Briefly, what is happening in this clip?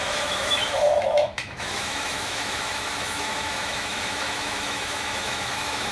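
Huina 1569 RC toy bulldozer's electric drive motors and gears whirring steadily as it crawls on its tracks through sand.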